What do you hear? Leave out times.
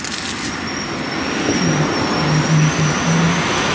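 Steady hum of road traffic.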